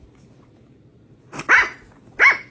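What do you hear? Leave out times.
Small dog barking in short, sharp yaps.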